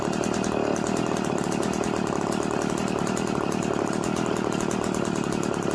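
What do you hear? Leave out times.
McCulloch PM 700 two-stroke chainsaw engine running steadily with its bar and chain off.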